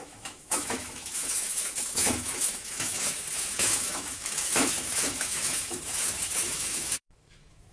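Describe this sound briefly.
Plastic wrapping crinkling and rustling loudly as it is pulled off a gas cooktop's pan supports.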